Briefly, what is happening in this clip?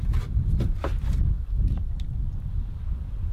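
Wind buffeting the camera's microphone on an open boat deck, an uneven low rumble, with scattered clicks and knocks as the camera is handled.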